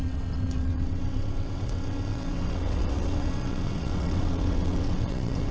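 Renault Mégane 3 RS's 2.0-litre turbocharged four-cylinder engine idling steadily while stationary, heard from inside the stripped cabin.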